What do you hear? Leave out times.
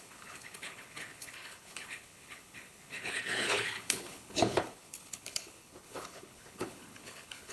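Small brass SMA connectors and thin coaxial cables being handled and threaded together: faint clicks and rubbing.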